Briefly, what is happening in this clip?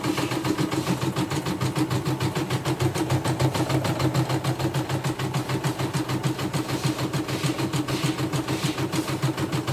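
CNY E960 computerised embroidery machine running, its needle stitching out a design with a rapid, even stroke over a steady motor hum.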